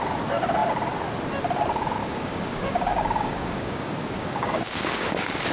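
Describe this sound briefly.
Animal calls.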